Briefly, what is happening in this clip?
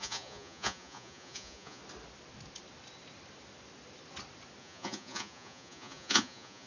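Irregular small clicks and ticks of a small Phillips screwdriver driving screws into a laptop's battery mounting points and chassis, with light metal-and-plastic taps as the bit seats in each screw.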